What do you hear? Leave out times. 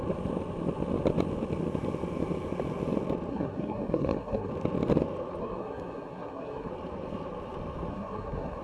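Wind and road noise on a bicycle-mounted action camera riding at race speed in a pack of road bikes, with frequent sharp clicks and knocks as the bike and mount jolt over the pavement.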